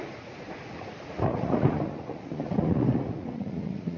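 Thunder over steady rain: a sudden rumble breaks in about one and a half seconds in, crackles and rolls on with a second swell, then fades near the end.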